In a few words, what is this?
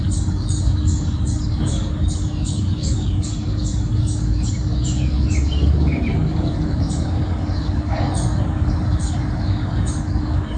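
room noise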